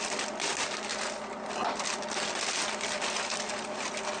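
A clear plastic parts bag crinkling as hands pull it open and take out the parts, with a couple of sharper crackles, about half a second and two seconds in.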